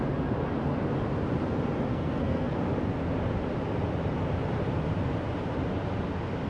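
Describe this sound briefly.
Storm-swell surf breaking and washing up the sand at high tide, a steady rushing of water, with wind buffeting the microphone.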